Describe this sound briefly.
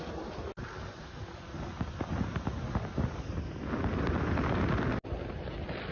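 Wind rushing over the microphone of a moving scooter, with road and traffic noise underneath; the sound drops out abruptly several times at edit cuts.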